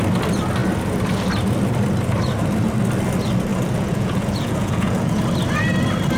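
Steady low hum of a small kiddie trolley ride running around its circular track, with a few short high chirps about five and a half seconds in.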